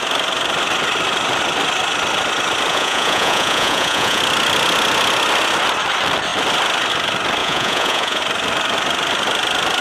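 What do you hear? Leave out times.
Go-kart engine heard from the driver's seat while racing, running continuously, its pitch rising and falling with the throttle through the corners, over a steady rushing noise.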